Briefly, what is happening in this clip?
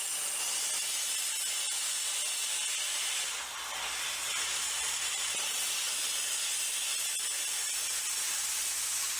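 Handheld plasma cutter cutting through the steel of a backhoe thumb, a loud steady hiss from start to finish.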